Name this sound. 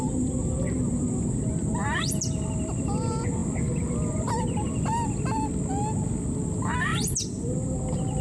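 animal call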